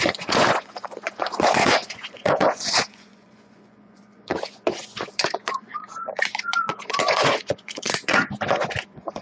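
Cardboard Topps Museum Collection hobby box being handled and opened, a run of crackles, taps and scrapes. They stop for about a second and a half partway through, then resume.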